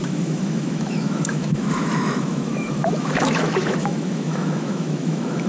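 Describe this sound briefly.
Water swishing and trickling along the hull of a sit-on-top kayak moving on calm water.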